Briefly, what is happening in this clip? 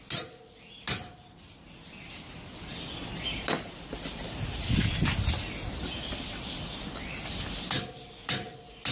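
Small sledgehammer striking steel over and over, each blow with a short metallic ring.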